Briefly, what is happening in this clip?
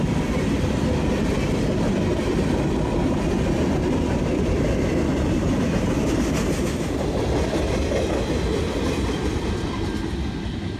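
Crossing signal bell ringing as a diesel-hauled freight train approaches with a deep engine rumble.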